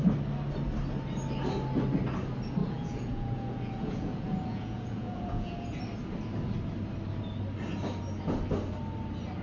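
Electric commuter train (Seoul Subway Line 1) heard from inside the car: steady running rumble and hum, with a thin motor whine that slowly falls in pitch as the train slows into a station, and scattered clicks of the wheels over rail joints.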